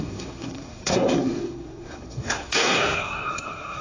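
Metal clanks from a Komatsu WA600-8 wheel loader's sheet-metal side compartment door being unlatched and swung open. There is one sharp clank about a second in, then a second, higher clank about a second and a half later, each ringing briefly. A light click comes near the end.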